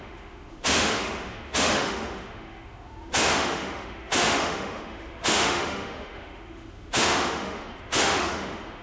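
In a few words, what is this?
gunshot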